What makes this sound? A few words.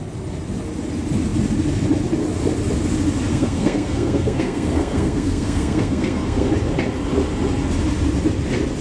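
electric train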